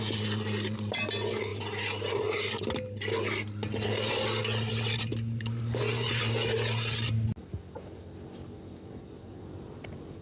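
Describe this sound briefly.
Cooking sounds from an aluminium pot on an outdoor fire: liquid poured in and a metal spoon stirring, scraping and clinking against the pot, with a steady low hum under the first part. Later comes a series of sharp clicks.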